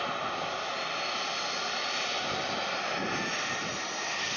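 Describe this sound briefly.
Boeing 737-800's CFM56-7B turbofan engines running with a steady whine as the jet rolls along the runway.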